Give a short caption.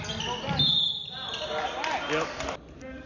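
Basketball game in a large gym: a ball bouncing on the hardwood court, several short high sneaker squeaks, and players and spectators shouting, with the sound echoing in the hall.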